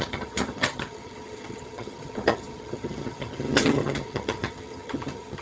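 A cat getting into things off-camera: irregular clicks, knocks and rustling, with a louder rustle about three and a half seconds in.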